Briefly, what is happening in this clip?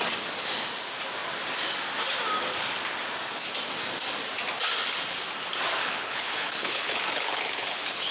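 Motorcycle assembly-line factory noise: a steady clattering din of line machinery.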